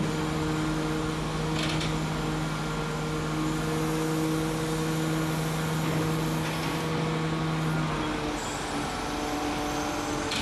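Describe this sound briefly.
Pontoon-mounted hydraulic grab excavator's engine and hydraulic pump running steadily under working load as the clamshell grab swings and dumps.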